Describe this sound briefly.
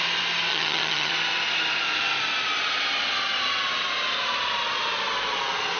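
2022 Honda Civic Si's 1.5-litre turbocharged four-cylinder making a run on a chassis dyno with a Spoon Sports drop-in air filter fitted. A layered whine climbs slowly in pitch for most of the run.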